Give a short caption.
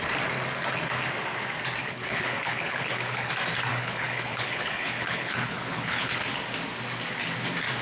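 Hornby OO-gauge model of an LNER Azuma Class 800 train running past on its track.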